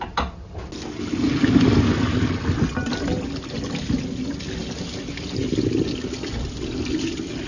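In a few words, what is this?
water tap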